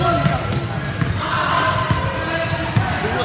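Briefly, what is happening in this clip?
Basketball game in a big gym: the ball bouncing on the hardwood floor, sneakers squeaking, and players and spectators calling out, all echoing in the hall.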